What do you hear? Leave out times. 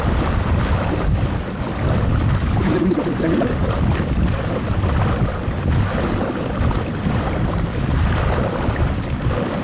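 Wind buffeting the microphone and water rushing and splashing along the hull of a Scruffie 16 wooden sailing dinghy under way, steady with gusts.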